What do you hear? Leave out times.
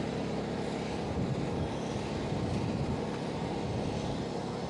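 Gas-engine walk-behind wet saw cutting asphalt: a steady engine note under a loud, high hissing blade.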